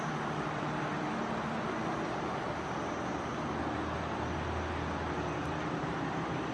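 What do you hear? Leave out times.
Diesel locomotive engine running with a steady low hum as a train approaches, the pitch of the drone stepping slightly now and then.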